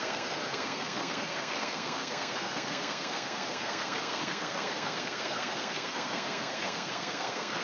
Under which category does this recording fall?
Soundscapes > Nature